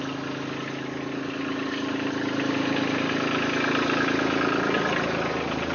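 Kubota loader's diesel engine running steadily at idle, a little louder about two and a half to four and a half seconds in.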